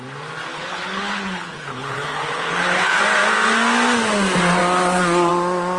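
Rally-prepared first-generation Renault Clio's four-cylinder engine revving up and down through the gears as the car approaches and passes close by, getting louder. After a gear change about four seconds in it holds one steady note.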